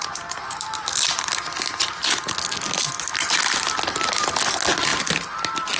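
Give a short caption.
Foil wrapper of an Upper Deck Credentials hockey card pack crinkling and tearing as it is ripped open by hand, in irregular crackles.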